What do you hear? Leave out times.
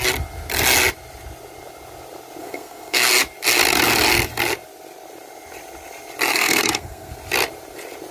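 Sheet of paper fed into the spinning plastic blades of a small desk fan: loud bursts of paper flapping and tearing, seven or so times, over the fan's quieter motor hum.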